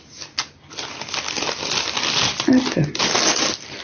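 A packet of paper tags being opened and handled: irregular paper-and-packaging rustling that builds to its loudest about three seconds in.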